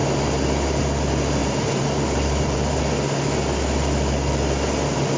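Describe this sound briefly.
Twin Pratt & Whitney Canada PW123 turboprops and propellers of a Dash 8-200 running steadily in flight on approach, a loud drone with a low, regularly beating throb.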